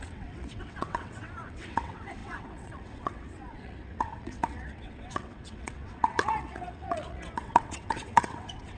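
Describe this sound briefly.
Pickleball paddles striking a plastic ball during a rally: a long series of sharp pops, some loud and some faint, with voices in the background.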